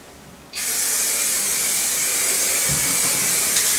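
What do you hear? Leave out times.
Aerosol spray paint can hissing in three long bursts.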